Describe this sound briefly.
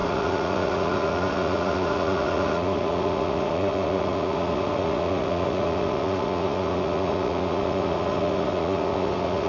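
Petrol pump dispensing 95E10 fuel into a car, its motor and the flowing fuel making a steady hum of several tones.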